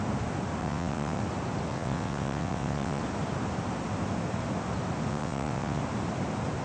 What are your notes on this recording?
ventilation shaft from an oil shale mine 70+ meters below